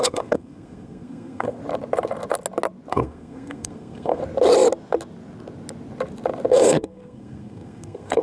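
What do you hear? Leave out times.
Cordless drill driving screws into a plywood floor in short bursts, about eight of them, with scraping and handling between.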